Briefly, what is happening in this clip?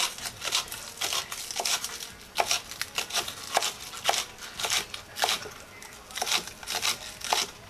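Chef's knife chopping green onions on a cutting board.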